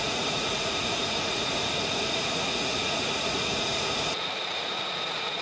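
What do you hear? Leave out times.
F-35 Lightning II jets' F135 turbofan engines running on the ground: a steady rushing roar with a high, steady whine on top. The sound changes abruptly from clip to clip.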